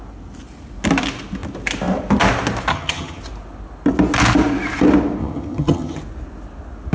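IKEA SAMLA clear plastic storage box being handled and turned over: a run of knocks, clacks and scrapes of the plastic in two clusters, then single knocks about five and a half seconds in and near the end.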